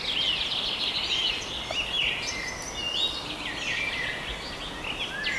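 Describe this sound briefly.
Several songbirds singing and chirping at once, a dense, continuous spring chorus.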